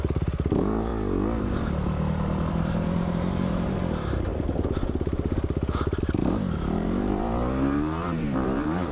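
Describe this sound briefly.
Honda CRF250RX dirt bike's single-cylinder four-stroke engine revving under hard riding.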